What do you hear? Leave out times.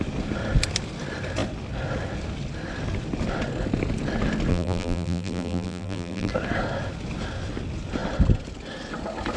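Mountain bike riding a dirt trail: tyres rolling over packed dirt and dry leaves, with rattles and knocks from the bike over roots and bumps, several of them loud.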